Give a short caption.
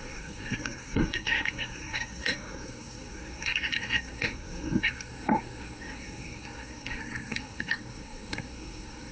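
Irregular metallic clicks and knocks of needle-nose pliers on an aluminium gearbox inner case, with the case being turned in the hands, while a split pin is worked out.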